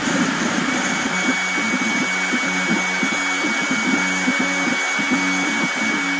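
BlueCarve Bluey CNC router cutting lettering into a painted wooden sign: the trim-router spindle runs steadily with a thin high whine over the cutting noise. From about a second in, the gantry's stepper motors hum in short on-off spurts as the bit traces the letters.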